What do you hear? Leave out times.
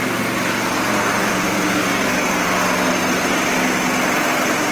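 Small petrol engine of a walk-behind lawn machine running at a steady speed while it tows a cart across the grass.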